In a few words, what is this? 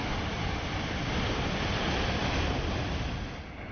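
wind and surf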